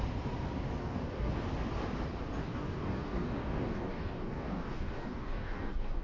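Freight train tank cars rolling past on the main line: a loud, steady rumble of steel wheels on the rails that grows a little louder near the end.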